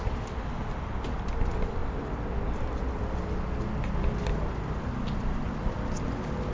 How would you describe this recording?
It was recorded at the university parking. We can hear at the beginning how someone closes the door of a car, the sound of traffic present throughout the recording and also other sounds like voices of people talking and the sound of stepping on the leaves since it was recorded on autumn and there were lots of fallen leaves. Recorded with a Zoom H4n.